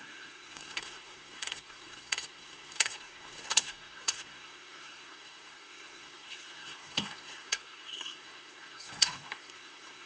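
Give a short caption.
Large butcher knife cutting roast chicken on a wooden cutting board: scattered light clicks and taps of the blade against the board, at irregular intervals with short quiet gaps.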